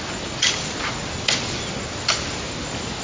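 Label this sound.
chopping tool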